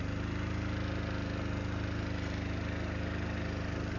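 Small motorbike engine running under throttle as the bike pulls away. Its pitch rises briefly as it starts, then holds a steady note.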